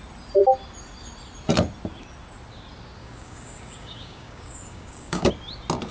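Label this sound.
machine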